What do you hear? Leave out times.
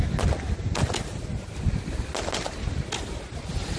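Handheld roman-candle firework tube firing its last shots.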